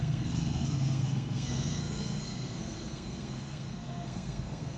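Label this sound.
machinery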